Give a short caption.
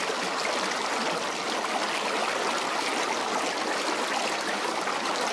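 Waterfall cascading and splashing over rocks: a steady rush of water, mostly high with little deep rumble.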